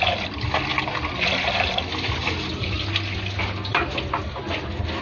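Water running and splashing, with a few light knocks.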